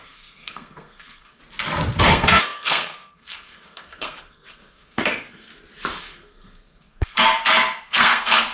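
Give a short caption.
Hand tools, bolts and metal parts clinking, knocking and rubbing in irregular bursts as the seat of a Honda Z50 minibike is unbolted and lifted off.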